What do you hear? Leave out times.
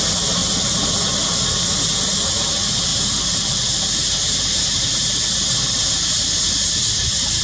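Steady high-pitched insect drone.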